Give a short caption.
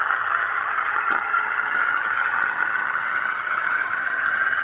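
Sound decoder in a Hornby OO gauge Ruston and Hornsby 48DS shunter model playing a small diesel shunter's engine sound, recorded from a similarly powered German shunter, through the model's small speaker as it runs along the track hauling wagons. The engine note is steady and creeps slightly up in pitch, with a few faint clicks.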